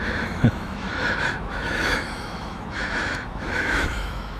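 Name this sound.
breathing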